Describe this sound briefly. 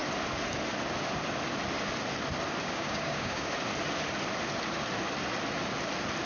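Steady harbour background: an even low rumble and hiss with a faint engine drone, and wind on the microphone.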